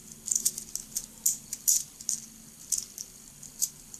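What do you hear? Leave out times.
Small plastic blocks of a Xiaomi folding fidget cube clicking and clacking against each other, irregularly, as the cube is turned and folded open and shut in the hands.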